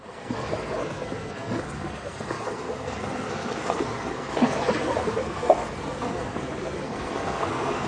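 Water lapping and trickling, a steady wash of small waves with faint crackles, broken by one sharp click about five and a half seconds in.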